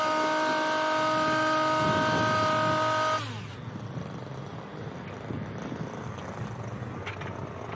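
Stihl HS 82 T two-stroke petrol hedge trimmer running at high revs, then dropping to idle about three seconds in as the throttle is released, the pitch gliding down. The audio is sped up to double speed. Two light knocks near the end as the aluminium stepladder is moved.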